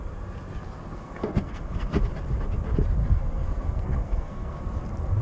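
RadRover electric fat-tire bike riding along a paved street: wind rumble on the microphone and tyre noise, with a faint steady whine from the rear hub motor. A few light knocks come between about one and a half and three seconds in.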